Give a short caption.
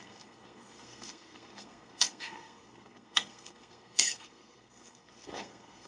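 Metal spoon stirring chopped leafy greens in a stainless steel pot: a soft rustle of leaves, broken by about six sharp clinks of the spoon against the pot.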